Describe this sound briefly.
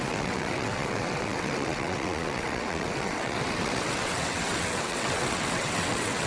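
Swollen mountain river in fast flow, its water rushing steadily over rocks.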